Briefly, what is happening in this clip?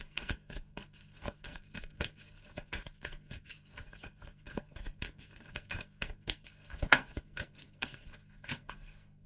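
A deck of tarot cards shuffled by hand: a long run of quick, soft card slaps and flicks.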